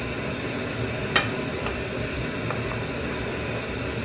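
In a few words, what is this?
frying pan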